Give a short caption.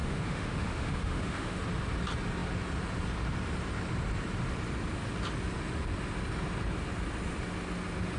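Diesel engine of a JCB telehandler running steadily while the machine holds a roof truss on its boom.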